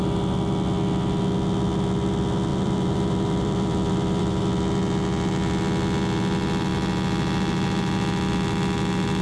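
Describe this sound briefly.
North American AT-6 Texan's nine-cylinder Pratt & Whitney R-1340 Wasp radial engine and propeller running steadily in flight: an even drone that holds one pitch throughout.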